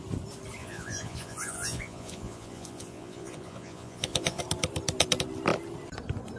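Light metallic clicks and taps of a steel cotter pin and pliers being worked into a pump's pivot rod, with a quick run of sharp clicks lasting about a second and a half, starting about four seconds in.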